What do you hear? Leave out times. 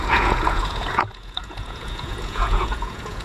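Scuba diver breathing through a regulator underwater: three breaths, each a short hiss of inhalation and a long bubbling exhalation, with scattered sharp clicks between them.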